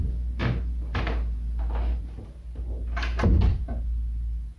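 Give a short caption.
Cupboard doors opening and closing: a string of sharp knocks and clunks.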